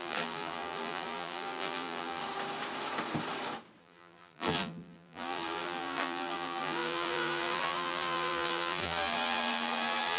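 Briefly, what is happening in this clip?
Cordless drill running in long steady spells while backing screws out of a wooden floor, with a couple of sharp clicks.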